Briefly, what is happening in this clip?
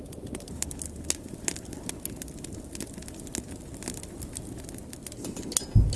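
Hardwood fire crackling and popping with irregular sharp snaps.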